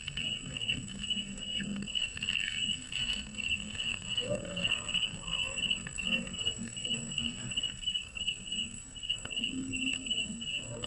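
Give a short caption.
Crickets chirping steadily.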